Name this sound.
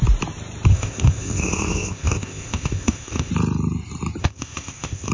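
cat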